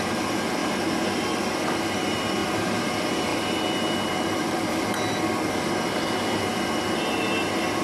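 Steady fan-like whooshing with a faint, steady high whine, from running workshop equipment.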